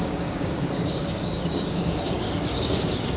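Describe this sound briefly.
Recorded birdsong ambience.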